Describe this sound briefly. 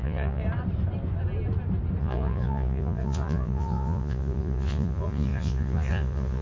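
Brienz Rothorn Bahn rack-railway train running, heard from an open carriage: a steady low rumble.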